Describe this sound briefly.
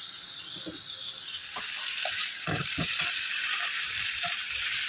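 Marinated chicken leg pieces sizzling in hot oil in a frying pan over a high flame.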